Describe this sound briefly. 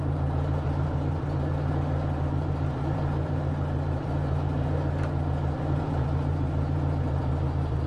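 Old farm tractor's engine running steadily, heard close up from the driver's seat as the tractor is driven.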